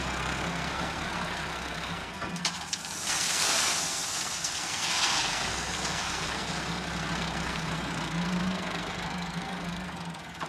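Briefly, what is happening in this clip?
Massey Ferguson tractor's diesel engine running and working under load, its pitch rising and falling as the front loader is driven and raised. Several short rushes of noise cut across it.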